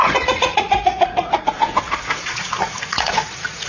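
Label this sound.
cat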